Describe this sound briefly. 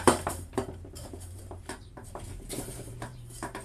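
Empty tin can and power cable being handled on a wooden workbench: scattered metallic clicks and knocks.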